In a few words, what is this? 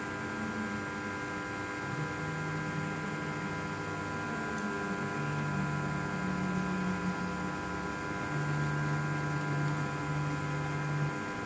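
electrical hum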